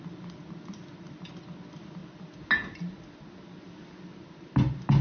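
Olive oil trickling faintly from a glass bottle into a glass jar of chopped sage leaves, with a light glass clink about two and a half seconds in. Near the end come two sharp knocks, glass on wood, as the bottle is set down on the wooden cutting board.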